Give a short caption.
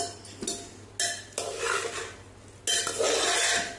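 A spoon scraping through cooked rice and knocking against the pressure cooker pot as freshly cooked pulao is stirred and fluffed. There are several sharp knocks.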